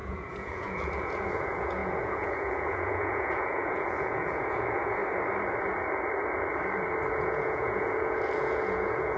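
Icom IC-705 transceiver receiving on 20-metre single sideband with no station tuned in: a steady hiss of band noise from its speaker while the dial is turned across the band. Near the end a faint low steady tone comes in for about two seconds.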